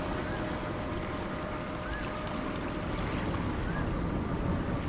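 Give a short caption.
Sea surf washing steadily, with wind buffeting the microphone.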